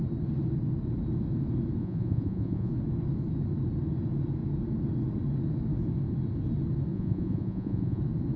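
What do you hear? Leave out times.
Boeing 737 MAX 8 cabin noise in flight, heard inside the cabin by a window over the wing: a steady, even low rumble of engines and rushing air, with a faint steady high tone above it.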